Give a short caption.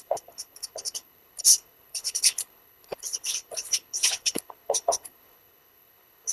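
Handwriting on paper.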